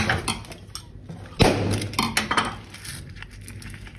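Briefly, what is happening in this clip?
Slime and its materials being handled and squeezed by hand: irregular crinkling, squishing and tearing sounds.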